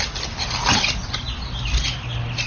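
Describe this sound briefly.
Spade digging into soil and wood-chip mulch: a few irregular crunching, scraping strokes over a steady low hum.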